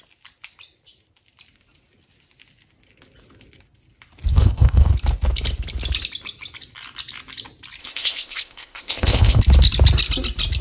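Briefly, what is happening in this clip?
Baby parrotlets.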